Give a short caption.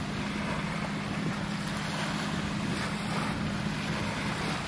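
Small waves lapping and washing onto a sandy beach, with wind buffeting the microphone. A steady low hum runs underneath.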